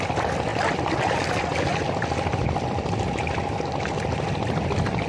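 Seawater washing against the rocks of a breakwater, a steady rushing sound with a few faint ticks.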